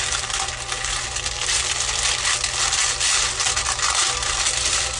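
Tissue paper crinkling and rustling in irregular bursts as hands unfold the wrapping.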